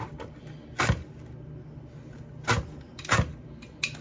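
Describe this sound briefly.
Chef's knife chopping chocolate-covered toffee bars on a plastic cutting board.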